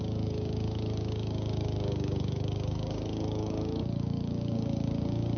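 Gas walk-behind lawn mower's engine running steadily at full throttle while cutting tall, dry, overgrown grass and weeds.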